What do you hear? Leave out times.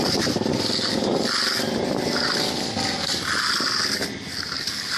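An engine running steadily.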